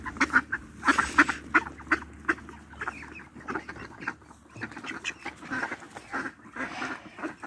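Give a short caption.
Two drake ducks, one of them a mallard drake, fighting: repeated harsh quacking and honking calls mixed with the scuffle and wing-beats of the grappling birds.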